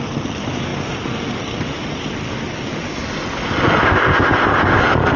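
Wind on the microphone: a steady low rush, turning to a louder, crackling buffet over the last two seconds.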